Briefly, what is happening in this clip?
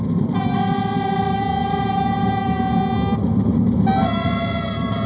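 Brass instruments playing a slow military call in long held notes, moving between a high and a lower pitch.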